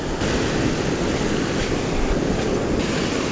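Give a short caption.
Ocean surf breaking and washing up over the sand: a steady rush of water and foam.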